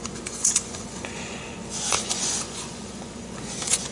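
Nearly silent handling of a trading card in plastic protectors: three light plastic clicks and taps as the sleeved card is handled and slid into a rigid holder, the sharpest a little over half a second in.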